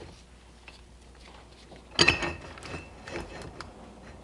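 Metal slip clutch parts being fitted together by hand: the assembly plate seated over the friction discs and bolts. A cluster of metal clanks and clicks comes about two seconds in, followed by a few lighter knocks.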